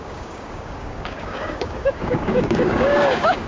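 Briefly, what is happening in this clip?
Steady rush of river rapids around a canoe.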